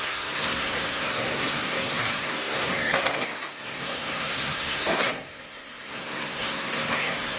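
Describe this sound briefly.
Handheld power saw running steadily as it cuts a wire channel into the foam face of an insulated concrete form wall.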